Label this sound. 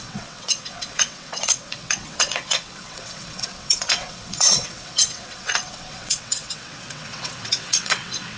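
hand tool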